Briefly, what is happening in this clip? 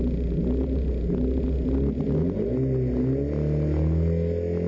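Alfa Romeo Alfetta GTV 2000's twin-cam four-cylinder engine with Spica mechanical fuel injection, heard from inside the cabin.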